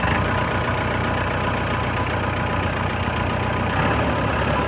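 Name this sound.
tractor engine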